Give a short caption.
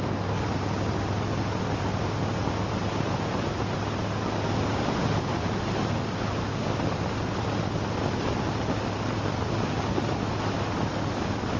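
Motorcycle engine running at a steady cruising speed, a constant low hum under heavy wind noise on the action camera's microphone.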